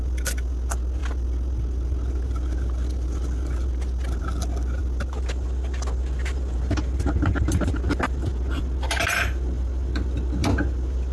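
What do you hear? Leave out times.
Scattered light metal clicks and clinks from hands and pliers working a looped clock mainspring on a homemade mainspring winder.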